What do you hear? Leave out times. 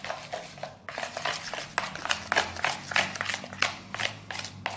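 A small spoon stirring glue slime in a bowl, with quick repeated scraping strokes against the bowl.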